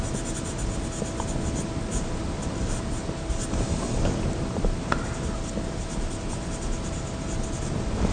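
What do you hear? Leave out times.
Felt-tip marker scratching in quick strokes on the metal cylinder of a model steam engine, marking its top end, in several short bursts with a few light clicks of the part being handled.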